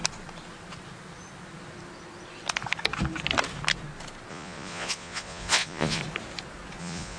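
Crinkling and clicking of a thin aluminium foil pan and a gloved hand handling it, in two quick clusters of sharp crackles midway and shortly after, over a steady low hum.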